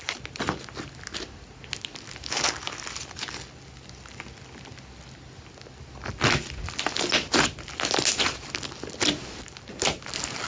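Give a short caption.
Hands stretching, squeezing and poking glossy slime studded with small beads.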